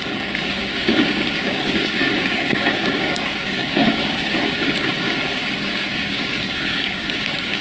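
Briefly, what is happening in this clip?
Steady hiss of light rain falling, with scattered sharp ticks of drops striking something close by.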